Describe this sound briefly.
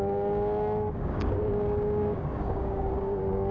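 Sport motorcycle engine on a highway run.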